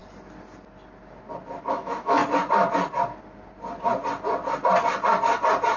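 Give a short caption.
Hand tools shaving and cutting wood: scattered scraping strokes.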